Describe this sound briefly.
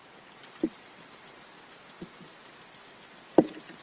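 A few scattered light clicks and knocks from a white plastic WowWee RoboPet robot dog being turned over in the hands.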